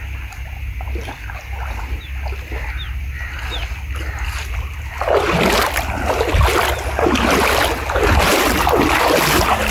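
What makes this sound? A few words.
water splashing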